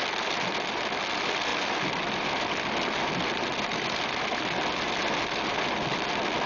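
Heavy rain falling on a car's roof and windows, heard from inside: a steady, dense hiss.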